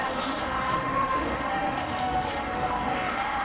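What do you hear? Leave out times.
Volleyball rally in a big, echoing hall: a steady din of many voices from players and spectators, with a few sharp pops of the ball being struck and short shoe squeaks on the court floor.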